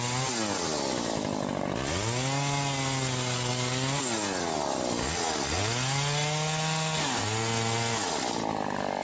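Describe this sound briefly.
Homelite 410 two-stroke chainsaw with round-ground chisel chain cutting through oak. The engine repeatedly pulls down to a lower pitch as the chain loads up in the wood and revs back up as it frees.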